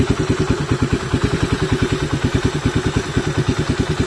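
Freshly reassembled Bajaj Wind 125 single-cylinder four-stroke engine idling steadily in the motorcycle, an even putter of about ten beats a second.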